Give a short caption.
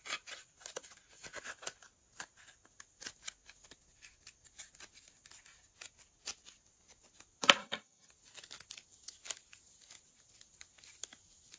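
Glossy slime being mixed and squished by hand: irregular sticky clicks and crackles, with three louder pops spread through it.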